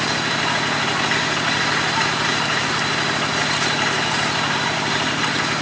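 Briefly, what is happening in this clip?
A steady low hum under an even hiss, with a few sharp clicks.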